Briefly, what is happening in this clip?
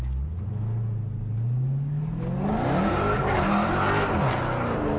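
Dodge Charger SRT Hellcat's supercharged 6.2-litre V8 accelerating hard through its mid-muffler-deleted exhaust, heard from inside the cabin.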